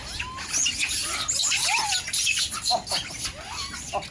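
Many short, high, squeaky animal calls that rise and fall in pitch, overlapping one another, with sharp clicks in between.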